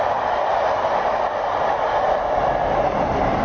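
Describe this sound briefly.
Royal Scot class steam locomotive 46100 passing at speed with its train of coaches.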